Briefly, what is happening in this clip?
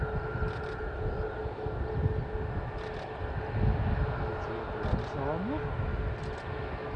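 Airbus A320neo-family jet taxiing, its turbofans running at low power with a steady whine of several held tones over an irregular low rumble.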